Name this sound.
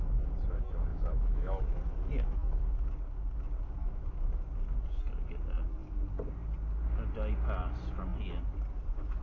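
car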